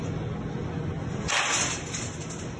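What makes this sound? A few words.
baseball bat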